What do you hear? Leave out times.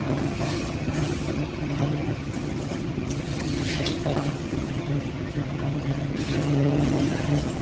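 A steady low rumbling hum, with scattered rustles and small clicks from an empty paper flour sack being handled.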